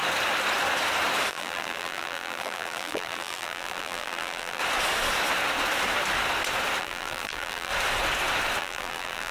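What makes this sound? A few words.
water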